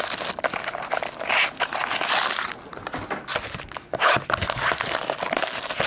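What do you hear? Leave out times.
Foil wrappers of trading-card packs crinkling and rustling as hands pull them out of a box and handle them, with many sharp crackles along the way.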